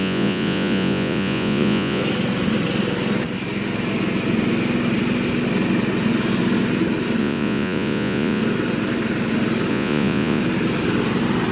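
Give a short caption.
A steady engine drone, like a motor idling, running evenly without a break.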